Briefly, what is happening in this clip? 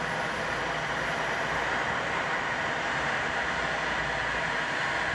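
Eurocopter EC135 rescue helicopter running on the pad during start-up: a steady turbine and rotor noise with a faint high whine that slowly rises in pitch as the turbines spool up, growing a little louder.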